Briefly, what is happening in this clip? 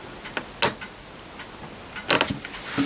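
A few short, sharp clicks and taps of a plastic-bagged comic book being handled and stood upright on a table.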